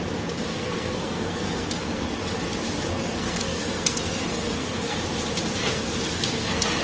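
Steady kitchen background hum, with a few faint clicks of utensils being handled now and then.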